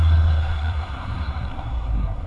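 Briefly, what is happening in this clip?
Land Rover Discovery 2's Td5 five-cylinder turbodiesel running at low revs.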